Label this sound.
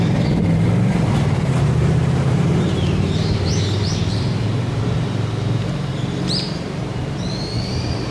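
bird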